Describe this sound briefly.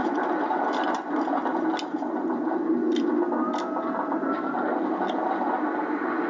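Roller coaster train running along its steel track: a loud, steady rumbling rattle with scattered sharp clicks.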